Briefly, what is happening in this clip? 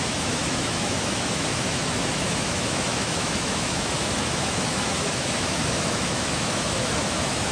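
A tall waterfall at full flow plunging into a pool: a steady, unbroken rush of falling water.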